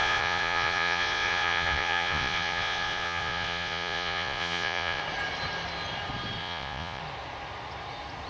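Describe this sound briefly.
Freightliner Class 66 diesel locomotive, its two-stroke EMD V12 working under power, hauling a train of freight wagons past.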